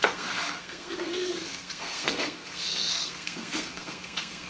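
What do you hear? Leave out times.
Classroom room noise: scattered knocks, shuffles and rustles over a steady low hum.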